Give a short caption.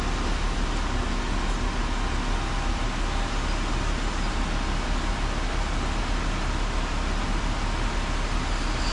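Grove mobile crane's diesel engine running steadily as the crane lowers a heavy load, a constant low rumble.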